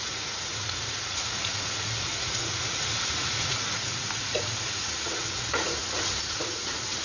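Chopped onions sizzling steadily in hot oil in a nonstick kadai, with a wooden spatula stirring them and a few faint scrapes against the pan.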